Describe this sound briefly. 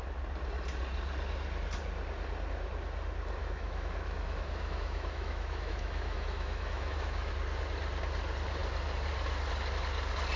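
Heavy vehicle engine running with a steady low rumble.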